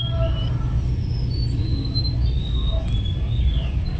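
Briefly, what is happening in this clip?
Birds chirping: repeated short high calls throughout.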